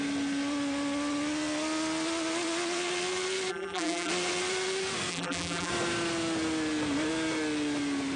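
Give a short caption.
Suzuki GSX-R1000 K5 superbike's inline-four engine at race speed, heard from on board. Its note climbs steadily under hard acceleration, drops quickly at gear changes and falls away more slowly when the bike slows for corners, several times over.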